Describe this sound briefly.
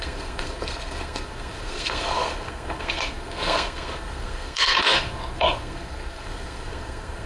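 Workshop handling noise.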